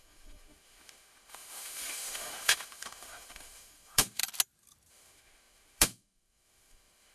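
Goose honking, then two shotgun shots about two seconds apart, fired at a single Canada goose coming into the decoys.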